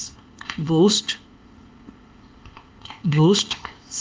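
A handful of separate keystrokes on a computer keyboard, typing a short word. Two brief voiced sounds come in between, about a second in and near the end.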